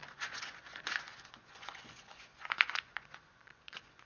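Kami origami paper crinkling and rustling as it is folded and creased by hand. The rustles come in short spells, and the loudest is about three seconds in.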